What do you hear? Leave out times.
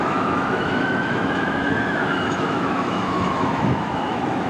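Emergency vehicle siren wailing, its pitch rising and falling slowly and repeatedly, over steady background hum.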